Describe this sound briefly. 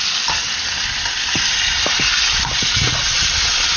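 Fish frying in oil in a pan over a wood fire: a steady sizzle.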